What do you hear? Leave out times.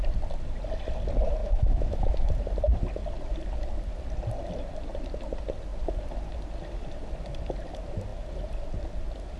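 Muffled underwater sound picked up by a submerged camera while snorkeling: a steady low rumble and hum of moving water against the camera housing.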